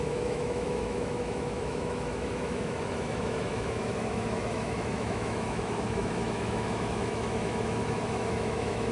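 Diesel engine of a large farm machine running steadily: a constant low drone with a steady whine over it.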